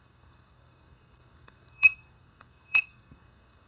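70mai Smart Dash Cam Pro giving two short key beeps about a second apart as its menu buttons are pressed, the first about two seconds in. Each beep sounds two pitches at once and fades quickly.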